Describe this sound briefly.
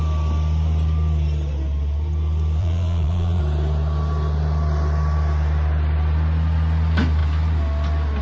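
Bobcat 743 skid steer engine running steadily under work as the machine drives and clears ground.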